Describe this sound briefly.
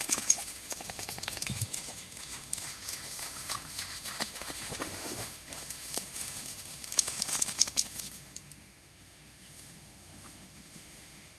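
Dogs splashing and wading through the shallows of a pond, the water sloshing and dripping in uneven bursts.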